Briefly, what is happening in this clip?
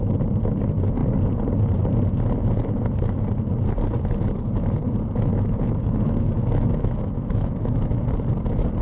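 Wind rushing over a mounted camera's microphone, with steady road noise from riding along a street.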